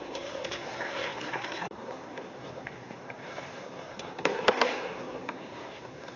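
Background noise of a large hall, broken by a few sharp clicks and knocks, the loudest about four and a half seconds in. The background changes abruptly about one and a half seconds in.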